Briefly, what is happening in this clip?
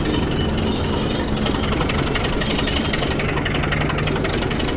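Diesel-electric locomotive NSU 52 running along the track and moving away.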